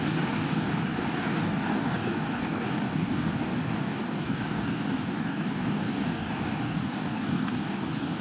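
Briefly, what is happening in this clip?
New Holland T7.270 tractor's six-cylinder diesel running steadily under load, pulling a New Holland Roll-belt 190 round baler whose pickup and belts are gathering and rolling hay. A continuous mechanical drone that grows slowly fainter.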